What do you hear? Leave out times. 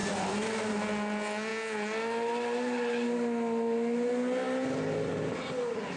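Peugeot 208 rally car engine revving hard through a series of passes, its pitch repeatedly climbing under acceleration and dropping at each lift and gear change.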